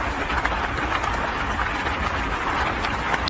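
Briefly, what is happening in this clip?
Floodwater rushing through a street, a steady loud rush of water noise.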